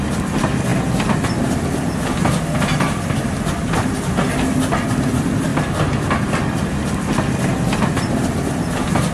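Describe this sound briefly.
Passenger train passing close by.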